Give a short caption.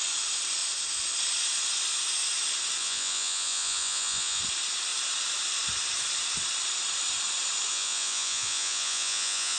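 Harbor Freight portable abrasive blaster spraying Black Diamond grit from its hand gun onto fiberglass: a steady hiss of air and abrasive.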